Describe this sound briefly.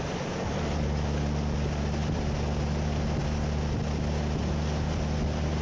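Cummins diesel engine of a Western Star 4800FX truck running steadily under way, a low hum with wind rushing over the microphone at the open cab window.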